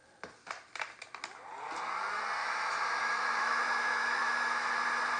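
Handheld electric heat gun: a few light handling clicks, then the gun is switched on about one and a half seconds in and runs steadily, its fan blowing with a faint whine, until it is switched off near the end and winds down with a falling pitch.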